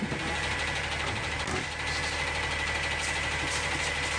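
Garbage truck engine running steadily, with a few sharp knocks right at the start and one loud knock about one and a half seconds in as wheeled plastic carts are pushed against the truck's cart tipper.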